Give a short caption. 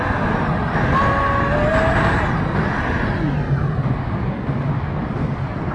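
Electric ducted fan of a radio-controlled F-16 model jet whining in flight, heard from a camera on the jet with heavy wind rush over the microphone.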